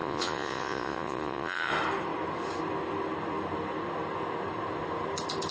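Tarot cards handled on a tabletop: a single light tap about half a second in, a brief soft brushing sound about two seconds in, then a rapid run of light clicks starting near the end.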